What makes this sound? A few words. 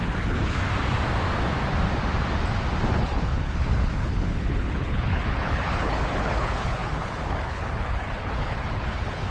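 wind and surf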